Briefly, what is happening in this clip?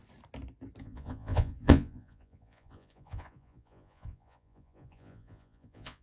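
A charger's plug adapter and cable being handled and plugged into a plastic extension strip: rustling and a series of sharp plastic clicks and knocks.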